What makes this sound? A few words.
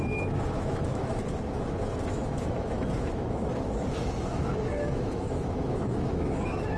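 streetcar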